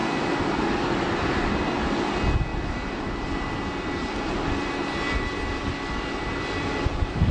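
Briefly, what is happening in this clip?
Boeing 747-8F freighter's four GEnx turbofan jet engines running steadily as the jumbo jet taxis past, a continuous rush with a steady whine.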